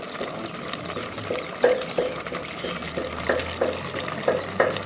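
Ladle stirring a bubbling curry of taro leaves in an aluminium pot. A soft simmering hiss comes first, then from about two seconds in there are repeated stirring strokes, roughly three a second, as the ladle sloshes through the liquid and knocks the pot.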